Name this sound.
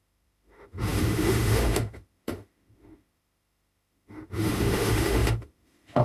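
chainsaw file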